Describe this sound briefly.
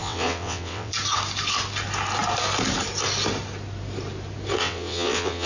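Chewing and crunching mouthfuls of frozen foam ice: dense, rapid crunches with brief pauses, over a steady low hum.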